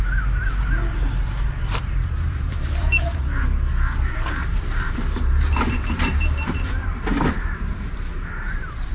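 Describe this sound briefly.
An old desi diesel engine, a copy of a Ruston, running with a steady low drone, with a few sharp knocks.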